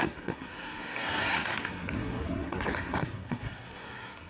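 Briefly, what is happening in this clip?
Aerial fireworks shells bursting in a string of sharp bangs. Through the first two-thirds there are two long stretches of dense crackling hiss.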